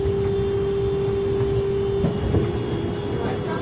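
Tatra T3 tram's door-closing warning signal: a steady single-pitched buzz that warns passengers to clear the doorway. About two-thirds in, the folding doors shut with a clunk, and the buzz carries on more faintly.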